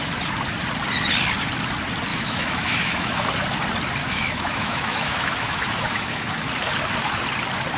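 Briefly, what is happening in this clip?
Small sea waves lapping and washing steadily against the shore.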